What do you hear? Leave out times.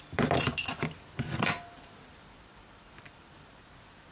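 Small hard objects clinking and clattering as they are handled on a workbench.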